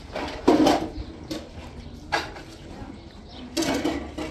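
A plastic basin loaded with plates is set down on a concrete ledge with a clatter, the dishes rattling. Two more short knocks and clatters follow.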